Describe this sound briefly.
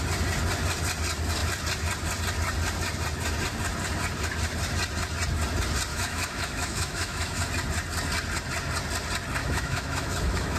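Twin ALCO diesel-electric locomotives running with a deep, steady rumble.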